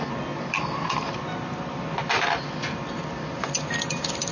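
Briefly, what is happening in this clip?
Metal spoons and a fork clinking against a Pyrex glass measuring cup and a glass mustard jar.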